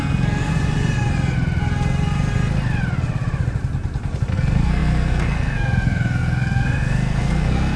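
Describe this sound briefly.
Hero Splendor BS6's 97cc single-cylinder four-stroke engine running in gear with the rear wheel spinning, for a rear drum brake noise check. The brake has been refitted, with the wheel aligned and the brake spring shortened, and makes no noise.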